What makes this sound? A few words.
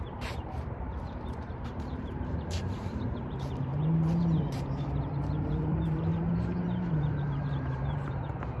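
tennis ball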